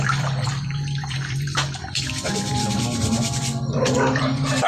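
Mussel shells being scrubbed by hand in basins of water: shells scraping and rubbing against each other, with water sloshing. Near the end a dog starts a loud, wavering whine.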